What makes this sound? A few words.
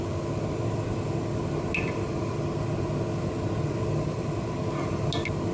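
hum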